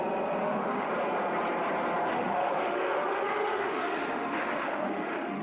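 Aircraft engines running in a steady, loud drone with many layered tones, easing slightly near the end.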